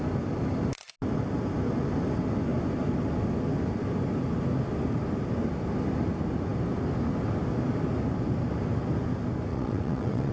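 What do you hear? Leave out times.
Cabin noise of a Let 410 twin-turboprop airliner descending to land: the steady drone of its engines and propellers heard through the fuselage.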